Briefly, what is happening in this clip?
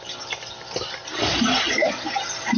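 Water swishing in a blue plastic gold pan as concentrate is swirled to wash off black sand.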